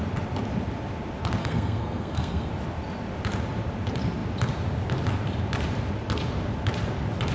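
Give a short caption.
Several basketballs bouncing irregularly on a hardwood court, over a steady low hum of the arena.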